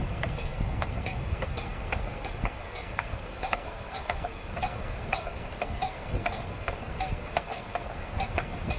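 Cowbells clanking irregularly, a quick uneven run of small metallic clinks, over a low rumble.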